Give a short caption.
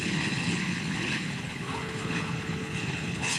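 A pack of motocross bikes at race pace, engines revving hard. The first stretch is lower and more rumbling.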